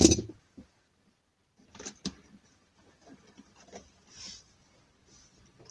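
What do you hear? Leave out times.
Small clicks and rustles of car-radio wires, plastic connectors and pliers being handled.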